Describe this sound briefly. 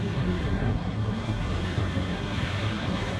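Claas Lexion 8800 combine harvester running under load while harvesting wheat: a steady, loud machine drone with a high whine.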